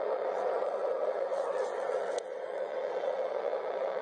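Steady static hiss from an FM amateur radio receiver's speaker while tuned to the AO-91 satellite downlink, with no voice coming through.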